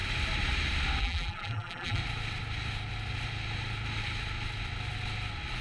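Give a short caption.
Kawasaki Ninja 650's parallel-twin engine running steadily at cruising speed under a constant rush of wind.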